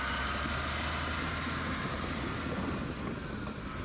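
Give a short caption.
Cat D6H Series II crawler dozer's six-cylinder diesel engine running hard under load, with the clatter of its steel tracks.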